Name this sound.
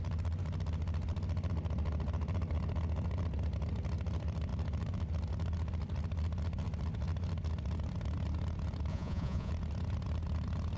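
dragster engine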